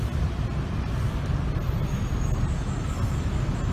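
Steady low rumble of city road traffic mixed with wind buffeting the microphone.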